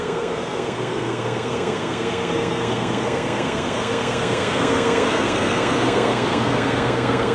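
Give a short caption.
Ashok Leyland Stallion 4x4 truck's six-cylinder turbocharged diesel engine running as the truck drives down a concrete ramp, with a steady hum.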